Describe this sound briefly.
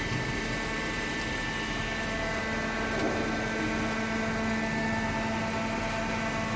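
Hydraulic waste-paper baler's power unit (electric motor and pump) running with a steady drone: a strong low hum with several fainter, higher steady tones above it.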